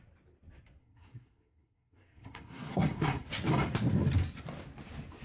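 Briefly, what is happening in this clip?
A Carolina Dog sniffing and snuffling as it noses among stored boxes and bags while hunting for rats.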